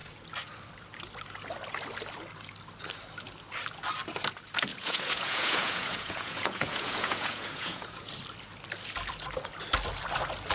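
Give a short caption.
Kayak paddle blades dipping and splashing in river water.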